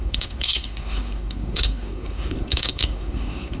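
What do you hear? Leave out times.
Light metallic clicks and clinks in a few scattered clusters as the Planet Eclipse CS3 OP core's metal switch body is handled and wiped clean of old grease with a microfiber cloth.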